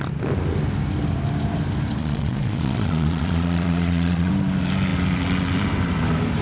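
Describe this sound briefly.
Off-road vehicle engines running at a dune drag strip.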